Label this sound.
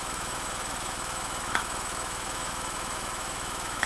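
pipe puffing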